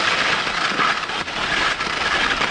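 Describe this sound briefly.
Skis sliding and scraping over groomed piste snow during a downhill run, a steady continuous noise.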